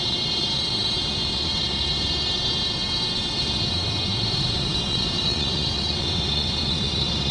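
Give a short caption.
A vehicle engine runs steadily under a steady high-pitched buzz.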